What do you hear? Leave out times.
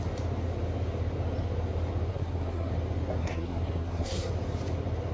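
A steady low hum with background hiss. A few faint, brief rustles come as hands work through and adjust a human-hair wig on the head.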